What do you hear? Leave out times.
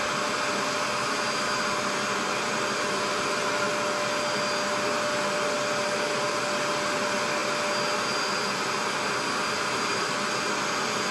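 Portable upholstery steam cleaner running steadily, a steady whine over a rush of suction, as its hand tool is drawn over a fabric recliner seat.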